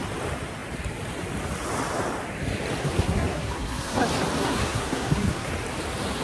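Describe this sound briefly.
Small waves breaking and washing up a sandy beach.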